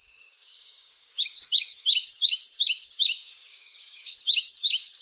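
Birds chirping: quick, high, downward-sweeping chirps repeated several times a second, faint at first and louder from about one and a half seconds in.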